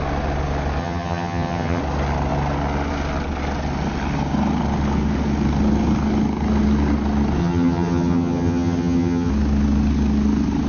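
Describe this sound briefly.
A helicopter approaching and coming in to land, its rotors and engine running continuously and growing gradually louder as it descends to a hover just above the ground.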